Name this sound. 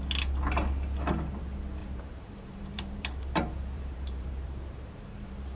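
hand tools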